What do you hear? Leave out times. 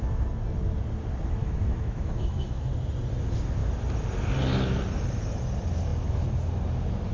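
Road traffic heard from a moving bicycle: a steady low rumble of wind and road noise.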